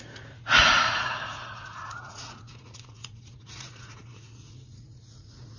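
A long, heavy sigh about half a second in that tails off slowly: a frustrated exhale at a mistake.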